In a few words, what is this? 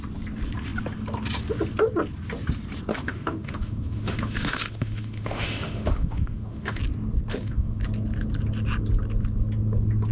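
boat motor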